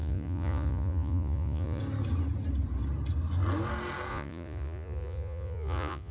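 Monster truck's supercharged V8 engine running loud with a deep rumble. It revs up and down in rising and falling sweeps, most strongly in the second half, as the truck drives and turns on dirt.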